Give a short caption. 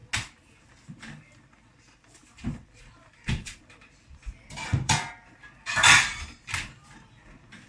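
Kitchen clatter.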